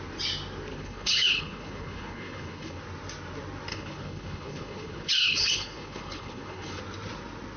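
Female white-bellied seedeater (chorão) giving harsh, raspy 'xaxando' calls: two loud ones about four seconds apart, with faint high chips between. This calling is the sign of a female in breeding condition ('no fogo').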